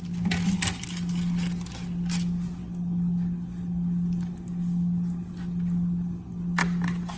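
A steady low hum at one pitch, swelling and fading about once a second, with a few faint taps and soft squishing from hands pressing stuffing onto salmon fillets in an aluminium foil pan.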